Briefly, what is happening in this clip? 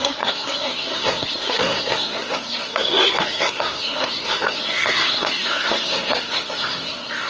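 Stone pestle grinding and crushing cumin seeds in a ribbed grinding bowl.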